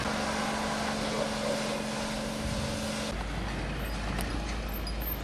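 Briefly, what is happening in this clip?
A pressure washer spraying a skip-loader truck's underside, with a steady mechanical hum under the spray.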